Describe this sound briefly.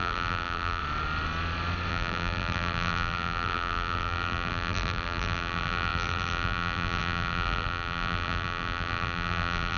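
Electric motor and propeller of a HobbyZone Champ RC plane whining steadily, heard from a camera riding on the plane, the pitch wavering slightly up and down.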